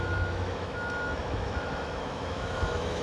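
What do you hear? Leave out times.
Cat 374F excavator's diesel engine running under load, with a steady whine as it digs blasted limestone.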